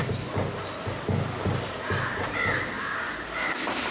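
Dry-erase marker squeaking against a whiteboard in a run of short, pitched squeaks, one per pen stroke, as words are written.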